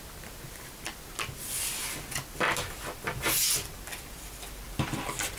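Tarot cards being gathered up from a table: a few light taps and two short swishes of cards sliding together, the sharpest tap about two seconds in.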